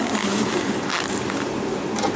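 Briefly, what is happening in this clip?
A few short, sharp scraping clicks from handling a metal nail-stamping plate and a silicone stamper.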